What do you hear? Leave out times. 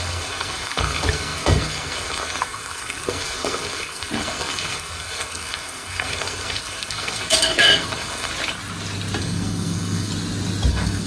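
Battered chicken pieces deep-frying in hot oil, a steady sizzle with small crackles.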